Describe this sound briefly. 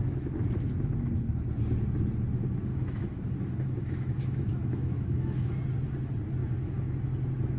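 Steady low rumble of a London double-decker bus's engine and running gear, heard from inside the upper deck as it drives along, with a few light clicks and rattles.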